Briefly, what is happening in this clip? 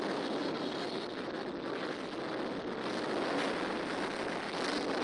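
A line of large cruiser and touring motorcycles riding slowly past one after another, their engines running together in a steady, loud blend.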